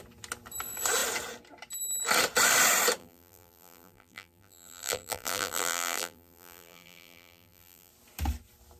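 Cordless drill-driver running in two bursts, one of about two seconds and a shorter one of about a second and a half, backing screws out of a chainsaw's housing. A single short knock near the end.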